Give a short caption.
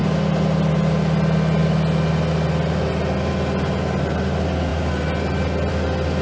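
2014 Bobcat S750 skid steer's 3.4-litre four-cylinder diesel engine running steadily as the loader is driven and its bucket is raised.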